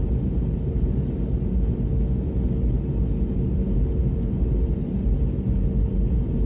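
Jet airliner cabin noise during taxiing: the engines and airflow make a steady low rumble, with a faint steady hum above it.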